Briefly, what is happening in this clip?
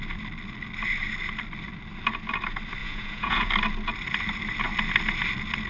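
Wind rushing over a hang glider's camera microphone in flight: a steady rush of air with gusty buffeting that rises and falls from moment to moment.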